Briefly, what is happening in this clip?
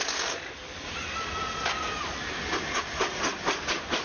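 Steam locomotive 556.0506, a heavy Czechoslovak 2-10-0 freight engine, pulling away from a stand with a train.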